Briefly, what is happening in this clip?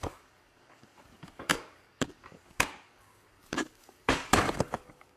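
Musso Navigator gaming chair's backrest recline mechanism clanking and clicking as it is unlocked and the backrest is pushed through its preset locking angles and straightened up. It gives a string of sharp knocks, some with a short ring.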